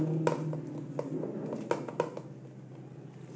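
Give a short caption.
A hand mixing flour and water in a stainless steel bowl: scattered soft clicks and scrapes as the fingers work the dough against the metal.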